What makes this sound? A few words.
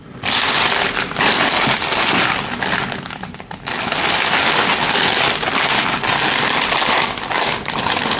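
plastic bag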